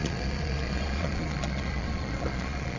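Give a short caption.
A steady low mechanical rumble of a running machine, with a few light metallic clicks over it.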